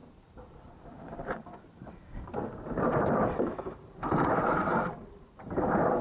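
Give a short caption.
A refrigerator being tipped and shifted by hand.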